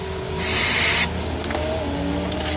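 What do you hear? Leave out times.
Aerosol spray can squirted in several short bursts of hiss onto small brake master cylinder parts.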